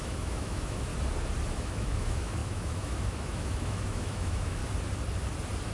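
Steady low rumble with a faint hiss, outdoor background noise with no distinct events.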